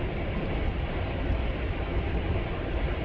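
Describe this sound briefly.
Trains standing and creeping at a station: a steady low diesel rumble throughout.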